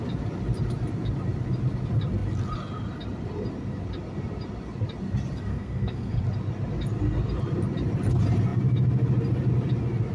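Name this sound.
truck engine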